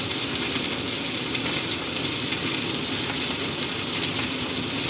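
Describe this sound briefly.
Salmon fillets sizzling in hot oil in a frying pan, a steady loud hiss of spitting oil.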